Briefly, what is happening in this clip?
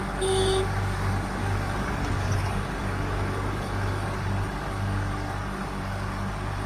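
Diesel engines of a slipform concrete kerb machine and a transit mixer truck running steadily while the machine extrudes a concrete road divider.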